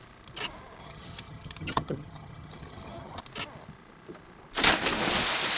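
Scattered light knocks and clicks on a small fishing boat, then about five seconds in a sudden, loud, steady rush of wind buffeting the microphone.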